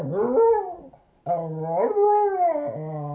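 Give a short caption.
A dog howling in two long, wavering calls.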